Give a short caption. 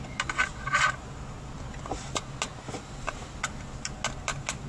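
Sharp, irregular clicks and light taps from the glass and frame pieces of a magnetic phone case with tempered-glass front and back as the halves are handled and knocked together.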